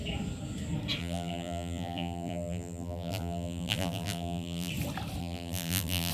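A hooked fish thrashing at the pond's surface, with a few sharp splashes about four seconds in.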